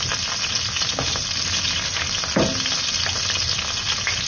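Chicken thighs sizzling skin-side down in sesame oil in a frying pan on low heat, a steady hiss with scattered small crackles and one sharper, louder crack about halfway through. The skin is crisping.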